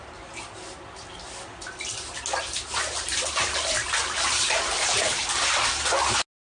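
Bath water splashing and sloshing around a Shiba Inu in a bathtub, over a low steady hum. The splashing grows louder from about two seconds in and cuts off suddenly near the end.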